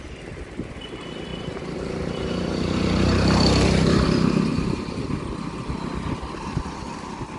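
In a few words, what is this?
motorcycle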